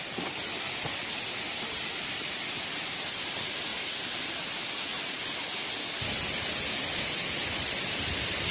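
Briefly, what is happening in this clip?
Waterfall's rushing water, a steady hiss.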